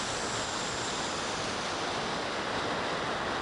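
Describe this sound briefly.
Airflow rushing over a wing-mounted action camera on a Graupner Cherry II electric glider in flight.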